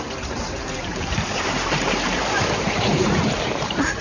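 Small waves lapping at a rocky shoreline, mixed with wind on the microphone, with one brief knock about one and a half seconds in.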